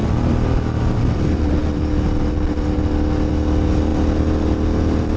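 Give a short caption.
Royal Enfield Interceptor 650's parallel-twin engine through a Red Rooster full-system aftermarket exhaust, cruising steadily at highway speed, heard from the rider's seat with wind rush. The engine note holds steady.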